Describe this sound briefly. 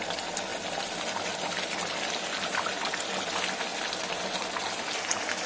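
Chicken pepper curry simmering in a kadai, its gravy bubbling and spitting: a steady hiss dotted with small pops and crackles as the sauce cooks down.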